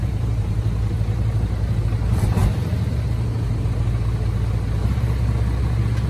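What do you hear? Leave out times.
Heavy diesel engine of earthmoving machinery running steadily, its note stepping up and down several times.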